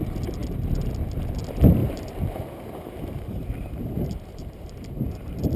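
Kite buggy rolling over rough, grassy ground: a steady low rumble from the wheels and frame, with one hard thump about one and a half seconds in and smaller jolts after it.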